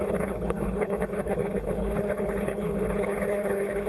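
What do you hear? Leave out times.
Trolling boat's engine and propeller heard underwater: a steady, even drone.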